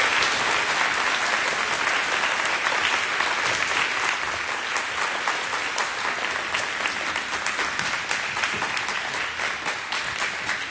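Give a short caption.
Audience applauding.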